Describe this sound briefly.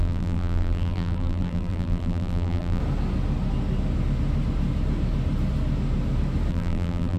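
Inside a 2008 New Flyer D40LFR city bus under way: the Cummins ISL diesel runs with a steady low drone.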